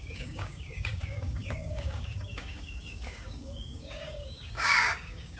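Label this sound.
crow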